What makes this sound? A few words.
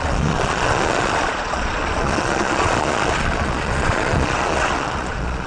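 waves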